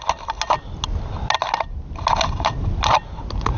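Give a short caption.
Steel ice chisel chopping into refrozen ice at an ice-fishing hole: a string of sharp, uneven strikes with crunching and scraping of ice chips.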